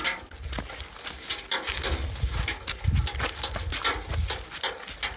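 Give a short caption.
Chickens clucking at intervals, over a low rumble on the phone's microphone.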